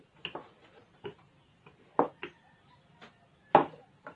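Irregular knocks and taps of a wooden rolling pin and dough on a floured wooden table as dough is rolled out and handled, two of them much louder, a little past two seconds and near four seconds.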